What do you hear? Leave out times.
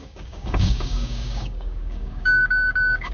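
A car starting up, heard inside the cabin.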